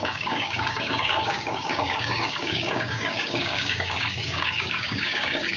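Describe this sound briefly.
Spiced chicken pieces deep-frying in hot oil: a steady sizzling crackle of bubbling oil.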